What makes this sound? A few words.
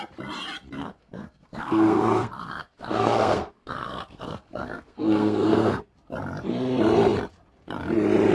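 animal roar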